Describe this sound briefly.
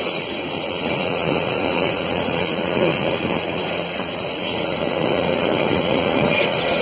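Freight train's steel ore wagons rolling past close by: a steady rumble of wheels on the rails, with high, wavering steel-on-steel squeals that rise and fade as the wagons go by on the curve.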